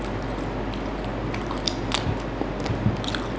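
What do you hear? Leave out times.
Close-up eating sounds: a person chewing and biting fried chicken, with scattered short crisp crackles over a steady background hiss.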